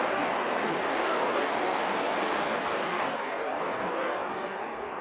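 Wide-body jet airliner passing low overhead on approach with its landing gear down: a loud, even jet roar that slowly fades and grows duller as the aircraft goes by.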